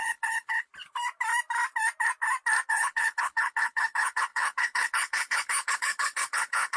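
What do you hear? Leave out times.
Red junglefowl hen calling: a few drawn-out notes.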